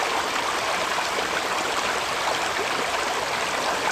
Berkeley - Wild Cat creek 3. - lake Anza
creek running gently alongside some cave like formations